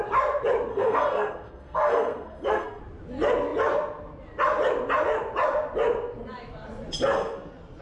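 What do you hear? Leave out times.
A dog barking over and over, in runs of short, sharp barks.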